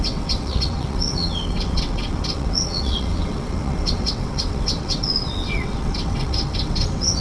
Одесская ул., корпус, Москва, Россия - Birds singing in the morning
Birds are singing in the street. There is a construction site not far from the place, and the sound signals made by trucks can be heard.
Центральный федеральный округ, Россия, 2 June 2022, 07:08